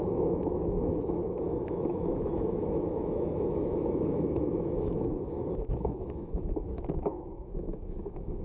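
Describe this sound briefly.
Cyclocross bike ridden hard: the knobby tyres hum on pavement.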